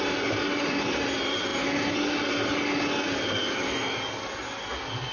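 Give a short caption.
Electric hand mixer running steadily, its beaters whisking chocolate cake batter.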